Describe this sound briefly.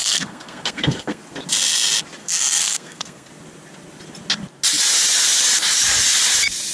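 Repeated bursts of loud hissing, like pressurised gas being released.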